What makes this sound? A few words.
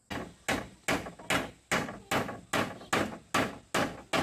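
hammering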